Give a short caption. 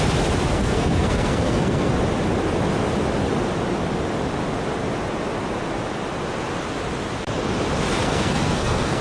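Ocean surf.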